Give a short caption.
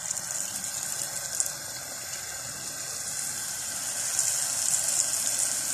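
Jilapi (jalebi) batter frying in hot oil.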